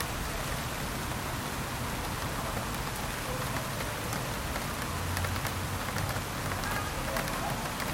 Soundscapes > Nature
Light Rain with Voices
Gentle rainfall with clearly defined raindrops, distant human voices, and soft courtyard ambience. Subtle urban presence and natural textures from a Georgian residential area. If you’d like to support my work, you can get all my ambience recordings in one pack on a pay-what-you-want basis (starting from just $1). Your support helps me continue creating both free and commercial sound libraries! 🔹 What’s included?